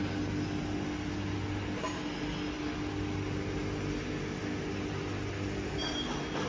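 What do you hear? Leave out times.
Horizontal glass edging and beveling machine running steadily, its water-cooled grinding wheels working the edge of a glass sheet: a constant motor hum under a grinding hiss.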